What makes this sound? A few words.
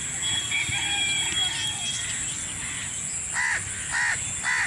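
crow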